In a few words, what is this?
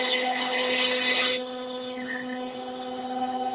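CNC router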